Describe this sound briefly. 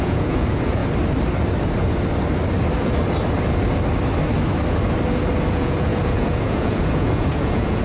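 Steady roar of airflow and engines heard inside the cabin of a Boeing 747-400 airliner, even and unbroken, with a faint hum that comes and goes.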